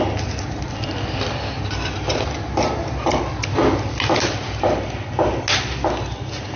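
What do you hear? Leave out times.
Hands handling a smartwatch and its plastic packaging: scattered light clicks and rustles.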